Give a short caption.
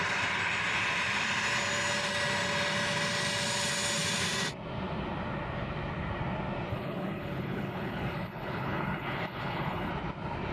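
Twin TF34 turbofan engines of an A-10 Thunderbolt II running at taxi power.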